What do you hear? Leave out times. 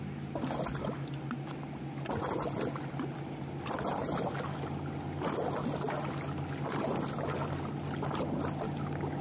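Speedboat engine running, growing steadily louder as the boat approaches across the water.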